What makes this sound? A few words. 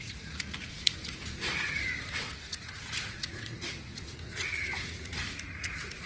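animal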